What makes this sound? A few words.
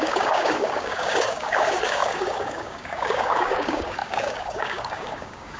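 water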